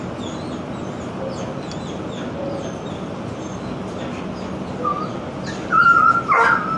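Dogs yelping and barking in a shelter kennel block, mostly faint over a steady background hiss, with a loud, high-pitched yelp about six seconds in.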